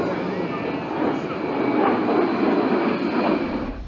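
Four General Electric F118 turbofan engines of a B-2 Spirit stealth bomber flying overhead: a steady, dense rushing jet noise.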